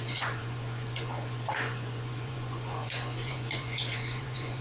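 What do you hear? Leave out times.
Scattered short clicks and rustles at irregular intervals.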